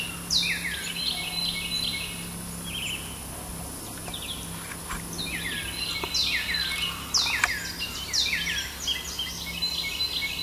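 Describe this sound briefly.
Songbirds singing in the riverside woods.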